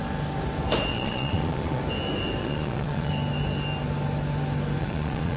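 A clunk about a second in, then three steady high beeps, each under a second long: the door-opening warning tone of a BTS Skytrain's doors, over the steady hum of the stopped train.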